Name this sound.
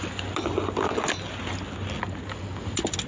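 clicks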